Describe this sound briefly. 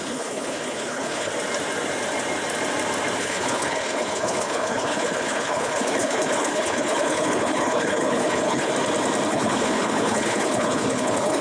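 Washing-machine spin-dryer drum packed with wet straw spinning up under its electric motor.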